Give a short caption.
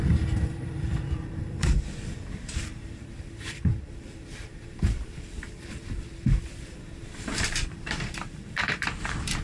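Diesel parking heater running with a steady low hum. Several sharp knocks break in.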